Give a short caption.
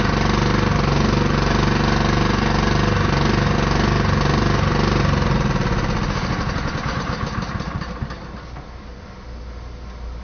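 Cement mixer's small gasoline engine running steadily on almost full choke, a sign that the carburetor still has a fault.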